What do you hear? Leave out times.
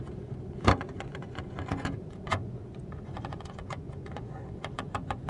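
Thin clear plastic clamshell food container handled close to the microphone, giving a run of clicks and crackles.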